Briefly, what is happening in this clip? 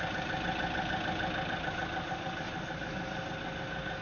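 An engine running steadily at idle.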